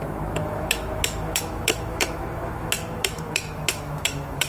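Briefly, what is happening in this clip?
A knife blade cutting a notch into the edge of a thin plastic chopping board.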